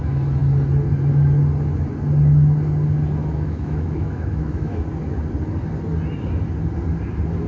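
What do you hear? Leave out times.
A low, steady engine rumble from an airliner's pushback on the apron, muffled as if heard through the terminal glass.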